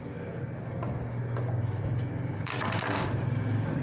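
A brief metallic clatter with a ringing tail a little past halfway, a small metal object striking and rattling on the machine's steel frame, after a few light ticks. A steady low hum runs underneath.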